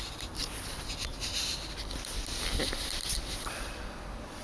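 Handling noise on a camcorder's built-in microphone as it is turned in the hand: scattered clicks and light rustles, with one sharp knock about a second in and a cluster of clicks near the end, over a low rumble.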